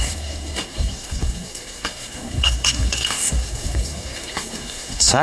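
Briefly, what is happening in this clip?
Metal spoon clinking and scraping against a steel pot and plates as sweet potato purée is spooned out.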